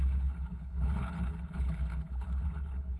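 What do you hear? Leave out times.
Side-by-side UTV's engine running with a steady low rumble as it crawls over a rocky creek bed, with scattered knocks and clatter from the rough ground.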